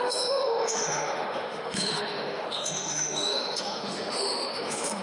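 Basketball game sounds: sneakers squeaking in short high chirps on the court and a ball bouncing, with players' voices murmuring underneath.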